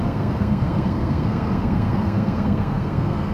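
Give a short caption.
Steady cabin noise of a moving Toyota RAV4.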